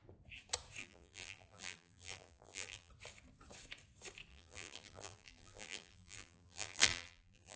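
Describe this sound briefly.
Small hex screwdriver loosening socket-head screws and nuts through a stack of acrylic panels: a run of quick small clicks and scrapes of the driver, screws and panel.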